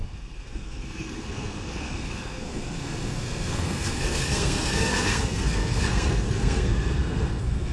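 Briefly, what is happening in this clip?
Twin-engine jet airliner's engines at takeoff power as the plane passes and climbs away.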